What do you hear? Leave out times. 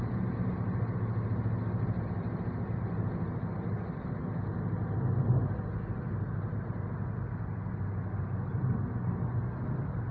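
Interior noise of a 2013 Honda Civic at cruising speed: a steady low drone of engine and tyres on the road heard from inside the cabin.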